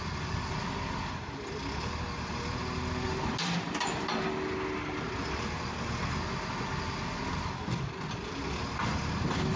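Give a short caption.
Hino side-loader garbage truck's diesel engine running while its automated arm tips a wheelie bin into the hopper.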